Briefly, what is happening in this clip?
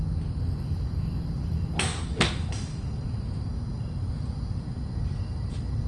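Golf club striking balls off driving-range mats.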